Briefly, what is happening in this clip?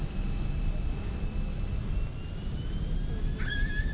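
Cabin noise of a McDonnell Douglas DC-10-30 on takeoff: a heavy, steady rumble from the General Electric CF6 engines and the airflow.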